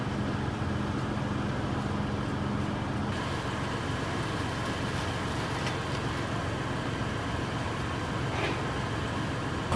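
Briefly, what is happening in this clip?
Heavy armoured military vehicles, D9R armoured bulldozers and tanks, with their diesel engines running in a steady low drone.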